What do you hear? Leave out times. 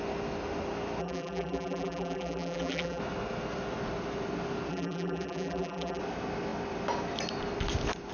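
Steady room hum with a faint held tone.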